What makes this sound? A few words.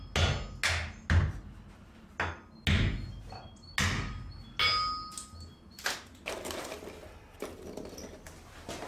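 hammer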